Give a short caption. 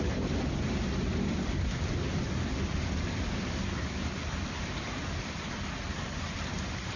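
Steady rain from a squall line thunderstorm.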